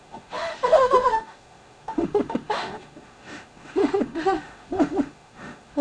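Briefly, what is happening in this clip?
Short bursts of human laughter and giggling come off and on, with pauses between them.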